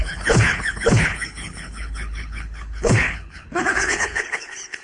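A few loud smacks and thuds, one at the start, one about half a second in, one about a second in and one about three seconds in, with laughing voices in between.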